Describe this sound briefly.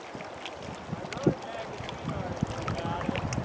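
Wind gusting across the microphone in irregular buffets.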